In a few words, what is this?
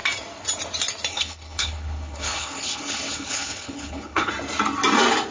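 spoon and pot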